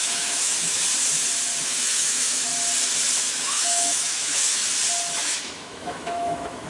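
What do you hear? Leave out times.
Steam locomotive C61 20 venting steam in a loud, continuous hiss as it moves slowly past.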